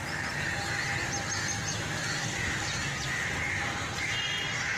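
Crows cawing now and then against a steady outdoor background, with one clearer call a little after four seconds in.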